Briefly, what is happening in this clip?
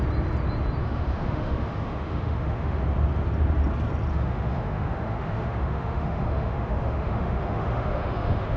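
Airbus A380 jet engines rumbling steadily.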